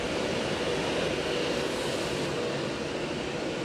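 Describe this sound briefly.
Class 390 Pendolino electric train running past close by along the platform: a steady rumble of wheels on rail with a faint steady hum.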